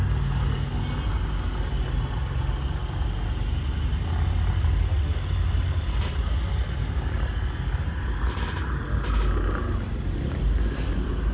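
Street traffic noise: a steady low rumble of passing motor vehicles, with a few brief hisses about five and a half and eight and a half seconds in.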